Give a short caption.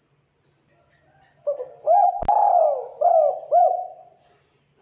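Spotted dove (tekukur) cooing.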